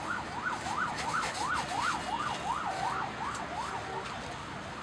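An emergency-vehicle siren in a fast up-and-down yelp, fading away about four seconds in, with faint clicks over it.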